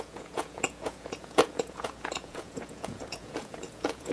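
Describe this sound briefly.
Close-miked biting and chewing of a seasoned, crisp-coated fried chicken drumstick, the coating crunching between the teeth in many irregular crisp bites and chews.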